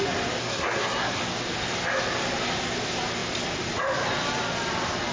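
A dog barking three short times, spaced about a second or two apart, over the steady murmur of a large hall.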